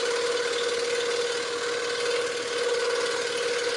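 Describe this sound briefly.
DeWalt DW788 scroll saw running, its blade cutting a pattern in quarter-inch Baltic birch plywood, with a steady mechanical hum.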